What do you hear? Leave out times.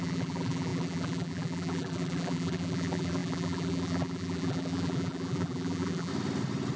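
Harley-Davidson motorcycle's V-twin engine running steadily under way, heard from the rider's seat.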